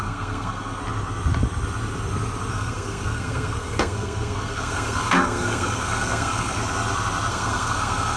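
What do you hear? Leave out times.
1968 Ford Mustang's 351 V8 idling steadily just after starting, a low even rumble. A few brief clicks sound over it.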